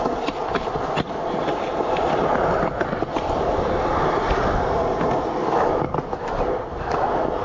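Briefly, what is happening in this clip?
Skateboard wheels rolling over smooth concrete with a steady rumble, and now and then a sharp clack from the board.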